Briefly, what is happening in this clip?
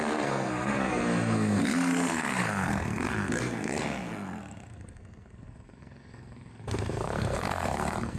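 Suzuki DR-Z400's single-cylinder four-stroke engine, running on a freshly fitted Keihin FCR carburetor, revving and accelerating through the gears as the bike is ridden, its pitch rising and falling again and again.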